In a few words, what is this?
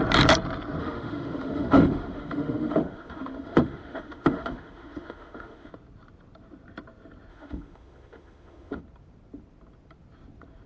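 branches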